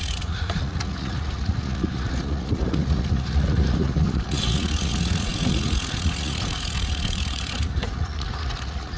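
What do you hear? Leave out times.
Road bike rolling over a compacted dirt road.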